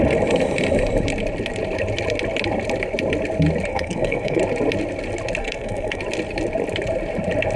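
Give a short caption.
Muffled underwater sound of scuba divers breathing through their regulators.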